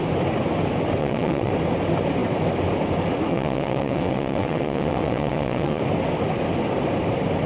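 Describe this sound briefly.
Small stream cascade rushing steadily over rocks, an unbroken even roar of water.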